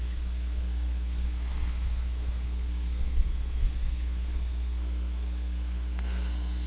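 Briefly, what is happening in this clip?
Scattered clicks from a computer mouse as a font list is scrolled and selected.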